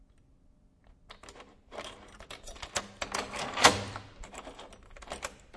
Key Turning in Lock
Sound of a key unlocking a door! Recorded with Zoom H6.